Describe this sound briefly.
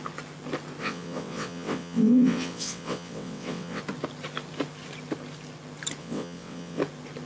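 Close-up eating sounds: a person biting and chewing mouthfuls of spicy rice-noodle salad with raw shrimp and fresh vegetables, with many crisp crunching clicks.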